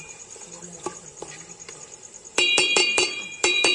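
Steel ladle clanking against the sides of a large metal cooking pot while stirring raw mutton pieces. There is a single ringing clink at the start, then quick runs of clinks about two and a half seconds in and again near the end.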